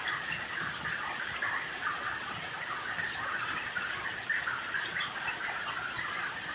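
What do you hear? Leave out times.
Steady rain falling.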